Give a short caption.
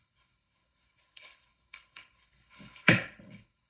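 Tarot cards being handled: soft rustles as cards are slid off the deck.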